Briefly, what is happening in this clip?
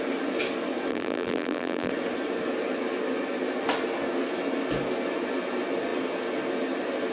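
Steady hiss and buzz of static from the speaker of a 1978 Zenith Chromacolor II portable colour TV on an empty channel.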